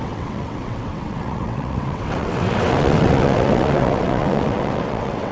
Chenggong Township, Taiwan - Sound of the waves
Sound of the waves, In the beach, Very hot weather
Zoom H2n MS+ XY
Taitung County, Taiwan